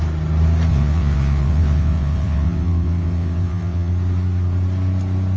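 A motor vehicle's engine running steadily at a low pitch, rising slightly in pitch about two seconds in.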